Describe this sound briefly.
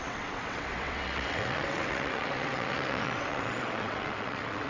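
Road traffic: vehicles passing, with a heavy vehicle's engine heard low.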